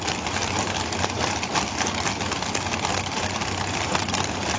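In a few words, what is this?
race car engine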